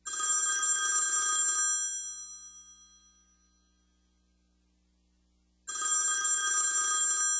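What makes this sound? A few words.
telephone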